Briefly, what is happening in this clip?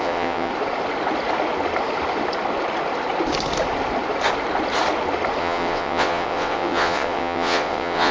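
Shallow river flowing over stones: a steady rush of water, with scattered short clicks and knocks.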